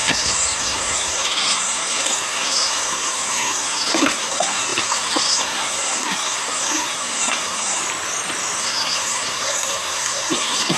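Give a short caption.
A steady chorus of insects chirping in an even repeating pattern, broken by scattered sharp cracks and chewing sounds from a lioness feeding on a warthog carcass.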